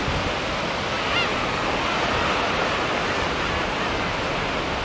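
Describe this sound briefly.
Low surf washing on a sandy beach, with gulls calling over it: short, arched cries.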